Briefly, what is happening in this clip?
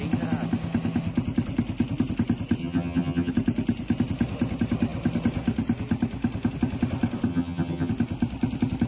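A motorcycle engine idles close by with a fast, even putter.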